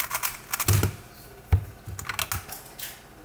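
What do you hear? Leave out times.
3x3 speed cube being turned rapidly, its plastic layers clicking and rattling in quick flurries. A few sharp knocks cut in.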